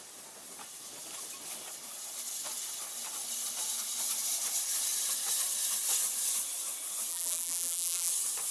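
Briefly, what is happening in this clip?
BR Standard Class 4 4-6-0 steam locomotive No. 75069 passing close with its train, a loud hiss of steam swelling up as it comes by and dying away as it goes.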